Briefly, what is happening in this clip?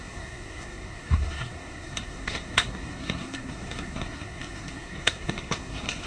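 A plastic drink bottle handled close to the microphone.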